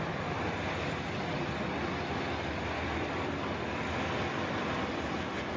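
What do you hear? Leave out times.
Diesel passenger train and locomotive running, a steady loud rumble.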